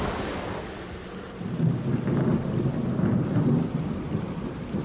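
Thunderstorm: steady rain with thunder rolling, loudest from about two seconds in.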